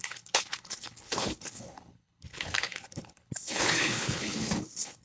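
A plastic bag crinkling and small vintage buttons clicking against each other and the table as a lot is tipped out and spread by hand. About three seconds in there is a longer, steadier crinkling.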